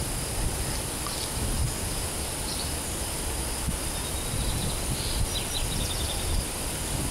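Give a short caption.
Light wind gusting against the microphone, with faint high bird chirps and insect calls.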